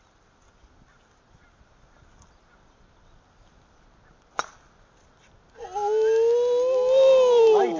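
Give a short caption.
A golf driver striking a ball off the tee.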